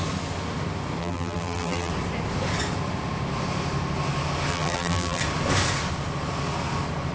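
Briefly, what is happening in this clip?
Cabin sound of a 2011 NABI 40-SFW transit bus with a Cummins ISL9 diesel.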